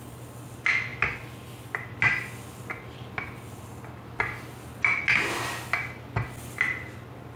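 Wooden rolling pin clicking and knocking against a worktop while rolling out biscuit dough: about a dozen irregular sharp clicks, with a short hiss about four and a half seconds in.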